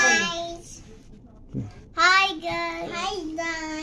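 Young girls' high voices singing: a held sung phrase at the start, a pause of about a second, then another drawn-out sung phrase.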